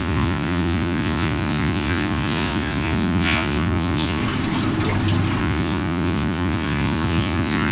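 Congee simmering in a lidded pot on a gas burner: a steady bubbling hiss with scattered small pops and ticks, over a low steady hum.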